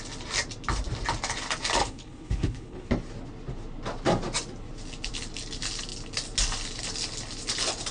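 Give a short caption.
Cardboard trading-card box and card packs being handled and opened by hand: rustling of cardboard and wrapper with scattered sharp knocks and clicks.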